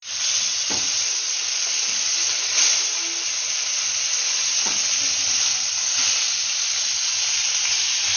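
Spice-marinated pieces of shing (stinging catfish) frying in hot oil in a pan: a steady sizzling hiss with a few louder pops.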